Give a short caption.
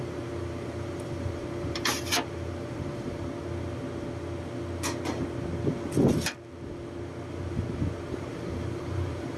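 Steady hum of running air-conditioning outdoor units, with two steady tones over a low rumble.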